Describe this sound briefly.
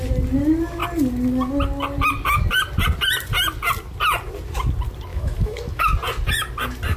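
A litter of newborn puppies crying and whining almost without pause, thin wavering cries that rise and fall and overlap, a few louder ones standing out, with scattered small clicks and rustles; the crying of hungry newborns.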